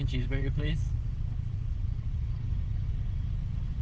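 Car engine idling with a steady low rumble, heard from inside the cabin; a voice speaks briefly in the first second.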